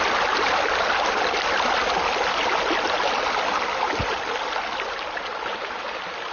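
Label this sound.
waterfall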